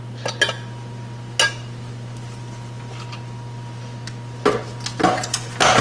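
Sharp clinks and knocks of a measuring cup and utensils against a blender jar: a few near the start, a quiet stretch, then a cluster near the end, over a steady low hum.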